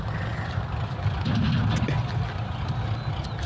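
Low, steady rumble of a distant tractor engine running, swelling slightly about a second in.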